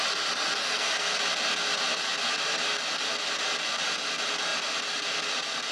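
P-SB7 spirit box radio sweeping through stations, heard as a steady hiss of static through small stereo speakers.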